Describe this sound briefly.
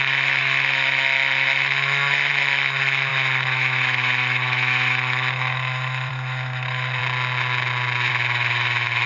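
Multiplex FunCub RC plane's electric motor and propeller running steadily, heard up close from a camera mounted on the plane.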